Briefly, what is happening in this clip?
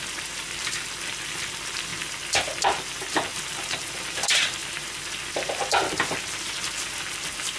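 A saucepan of meat and vegetables in broth simmering on a gas stove, a steady bubbling sizzle.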